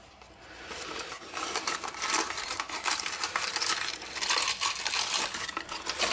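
Small cardboard box being opened and handled, the paper crinkling and rustling in irregular bursts, with light clicks from the small brass parts inside. It starts softly and builds about a second in.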